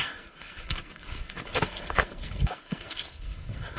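Footsteps scuffing and crunching on dirt and rock while pushing through brush, with irregular small snaps and scrapes. A few low thumps come through in the middle and toward the end.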